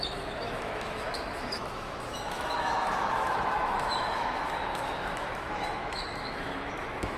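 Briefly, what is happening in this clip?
Table tennis balls clicking off paddles and bouncing on tables, many quick ticks from this and neighbouring tables, over a steady hubbub of voices in a large, echoing hall.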